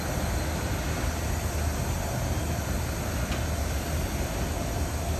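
Freight train of boxcars rolling slowly past, a steady low rumble with a faint click about three and a half seconds in.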